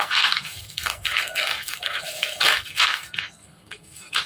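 Bubble wrap and packing tape crinkling and crackling as they are cut and pulled off a bottle with small scissors, in irregular bursts, with two sharp clicks about three seconds in.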